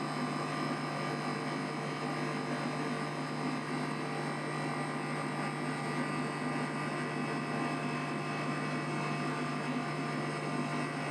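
Electric motor-driven centrifugal fire pump running at steady speed, a loud constant hum and whine with several steady tones.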